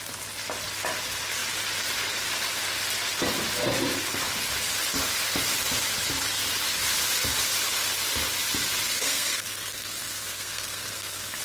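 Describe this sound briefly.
Food sizzling in hot oil in a pan while a spatula stirs it, with scattered clicks and scrapes of the spatula against the pan.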